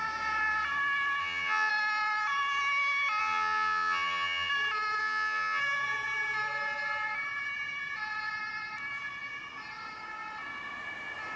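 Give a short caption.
German emergency-vehicle two-tone sirens (Martinshorn), more than one sounding at once, alternating between a high and a low note.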